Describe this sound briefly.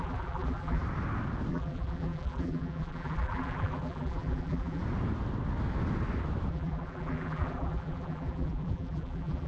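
Steady low rumble and tyre hiss of a car driving on town roads.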